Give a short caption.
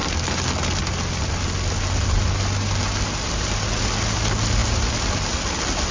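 Heavy rain falling on a moving car's roof and windshield over the low rumble of driving on a wet road.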